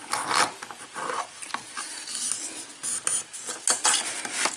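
Light metal scraping and small clicks from a hand tool working at an Ilco KIK lock cylinder clamped in a bench vise, with a few sharper clicks near the start and again near the end.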